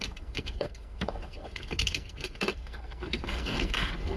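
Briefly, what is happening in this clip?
Irregular clicks, taps and knocks of hands working the dashboard of a 1995 Mercedes-Benz C280 as it is shifted and fitted into position, plastic trim knocking against the car's interior.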